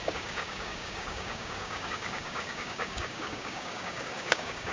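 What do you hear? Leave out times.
A dog panting steadily, with several knocks and thumps.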